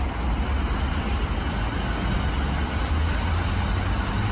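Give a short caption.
Keiyo Line E233-5000 series electric train pulling out of the station, a steady low rumble of wheels and running gear as it moves off.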